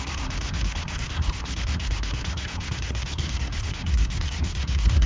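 Ghost-box app static from the GhostTube app: a steady white-noise hiss chopped by fast, even clicks about five times a second as the app sweeps, with a low rumble underneath.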